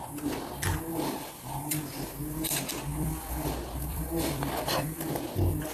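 A handful of sharp clicks and soft scrapes from a wire slicker brush and hands working the wool-yarn fur of a crocheted toy dog, the loudest clicks about two and a half seconds in and near the end.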